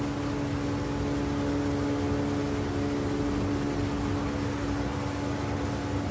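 Subway train running through a tunnel: a steady rumble of wheels on rails under a constant electric hum that stays at one pitch.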